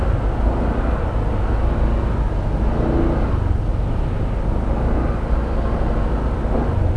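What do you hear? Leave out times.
Honda ADV 160 scooter's single-cylinder engine running steadily while riding, under a heavy low rumble of wind and road noise.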